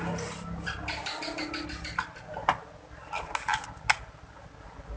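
A series of small, sharp clicks and light taps from handling small parts and tools at a workbench, with a faint low hum that drops out about a second in.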